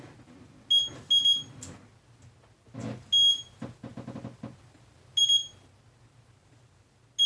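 KingSong KS18L electric unicycle beeping after being switched on: five short, high beeps, two close together near the start and then one about every two seconds. This is the alert of a new wheel that has not yet been unlocked through the KingSong app. Knocks and rattles of the wheel being handled come in the middle.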